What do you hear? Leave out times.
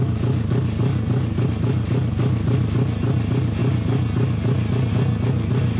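Suzuki Raider drag bike's carburetted four-stroke engine idling on its stand through an open racing exhaust.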